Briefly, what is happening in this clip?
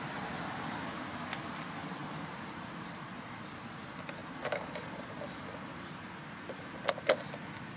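Steady outdoor background noise.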